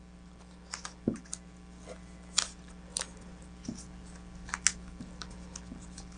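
Hands wrapping a small piece of tape around a knotted shock cord: scattered soft clicks, ticks and crinkles of tape and cord being handled and pressed down.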